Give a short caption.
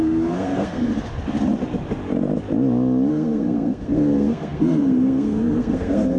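Off-road dirt bike engine revving hard and easing off again and again.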